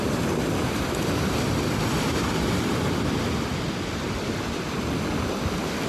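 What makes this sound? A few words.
ocean waves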